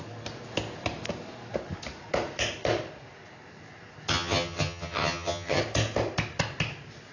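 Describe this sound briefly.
Fingers and palms patting and pressing potato-stuffed paratha dough flat on a wooden board.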